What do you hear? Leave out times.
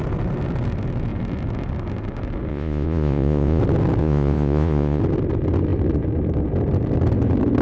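Atlas V 551 rocket in ascent.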